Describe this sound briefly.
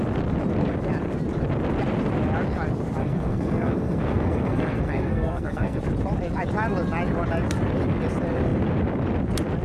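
Steady wind buffeting the microphone, a dense low rumble throughout.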